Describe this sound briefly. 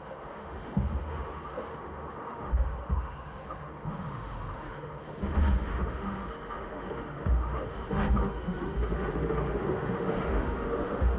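Scuba diver's exhaled bubbles and regulator breathing heard underwater.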